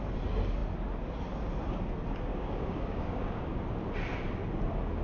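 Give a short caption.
Steady low rumble of city street background noise, like traffic.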